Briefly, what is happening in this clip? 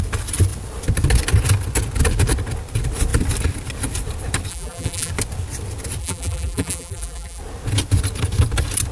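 Hands working on an opened laptop: scattered clicks, taps and rustles of plastic and metal parts as cables are routed through the chassis and the motherboard is laid into the base.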